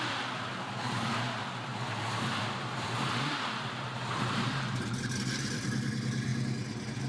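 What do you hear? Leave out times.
1969 Chevrolet Camaro's 396 big-block V8 with headers, freshly started and running loudly.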